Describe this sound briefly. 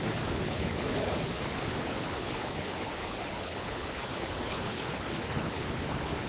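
The Rain Oculus waterfall: a column of water pouring from the bowl overhead and plunging into the pool below, making a steady, even rush of falling water.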